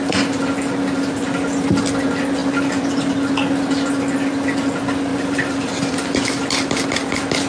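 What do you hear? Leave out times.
Sparse, faint ticks and taps on plastic.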